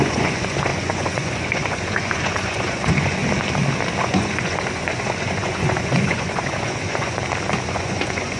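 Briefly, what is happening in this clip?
Battered banana slices deep-frying in hot oil.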